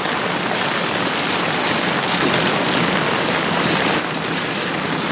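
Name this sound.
noise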